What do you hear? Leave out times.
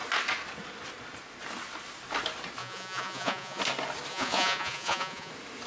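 Tissue paper rustling and crinkling as it is folded back and a silk necktie is lifted out of a cardboard gift box: a string of short, irregular crinkles and soft taps.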